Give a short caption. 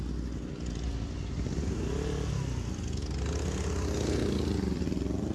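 A group of motorcycles riding past, their engines loud, with the pitch rising and falling several times as they pull away and change gear.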